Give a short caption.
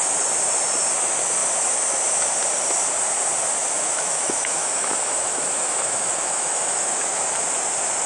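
A steady, high-pitched insect chorus that runs on unbroken in a summer forest. A few faint taps of footsteps on the wooden boardwalk slats come through beneath it.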